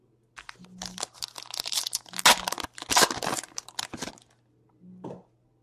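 Foil wrapper of a 2016 Panini Elite Extra Edition baseball card pack being torn open and crinkled: a dense crackling that starts just under half a second in, lasts about four seconds and is loudest in the middle. A short rustle follows near the end as the cards come out.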